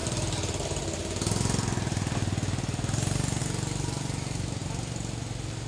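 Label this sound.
motorbike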